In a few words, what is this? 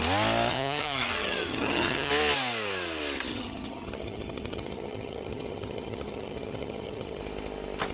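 chainsaw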